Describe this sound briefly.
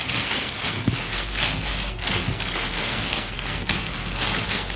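Monsoon thunderstorm: heavy rain and gusting wind.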